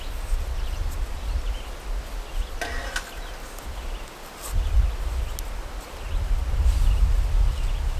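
Nylon cord rustling and ticking as it is worked into a knot through a tree strap, with a brief rasp about two and a half seconds in and a sharp click a little later, over a low rumble that swells in the second half.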